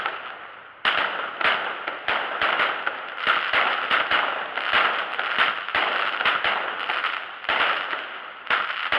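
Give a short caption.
Aerial fireworks launching and bursting in rapid succession: a dense run of bangs and crackling.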